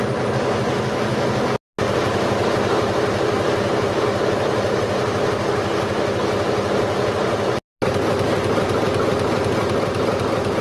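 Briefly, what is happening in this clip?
Vintage stationary engines running with a steady mechanical clatter of moving cranks and rods.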